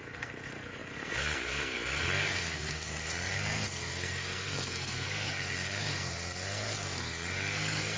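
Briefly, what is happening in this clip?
Stihl FS 550 two-stroke brushcutter with a nylon-line trimmer head running at high revs while cutting grass and brush, its engine pitch wavering up and down under the changing load.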